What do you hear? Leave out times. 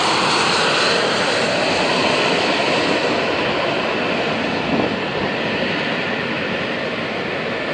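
Gulfstream business jet's twin rear-mounted turbofans as it passes on approach and lands.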